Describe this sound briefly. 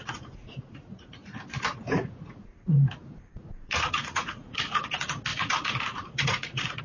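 Typing on a computer keyboard: a few scattered keystrokes.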